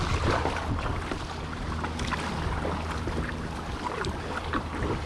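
Water splashing and sloshing around an ocean kayak at sea, with wind buffeting the action-camera microphone and a steady low hum underneath.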